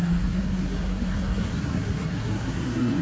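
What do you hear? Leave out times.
Steady rumble of engines and tyres in slow, stop-and-go city traffic of cars and motor scooters.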